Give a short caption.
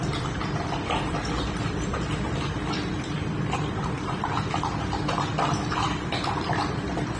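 A dog eating wet food from a ceramic bowl: irregular small clicks and smacks of chewing and lapping, over a steady low hum.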